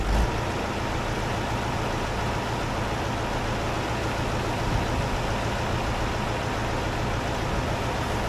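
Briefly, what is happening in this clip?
Diesel bus engine running steadily.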